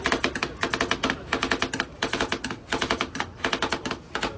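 Rapid, irregular sharp tapping clicks, roughly eight to ten a second, with a few brief pauses.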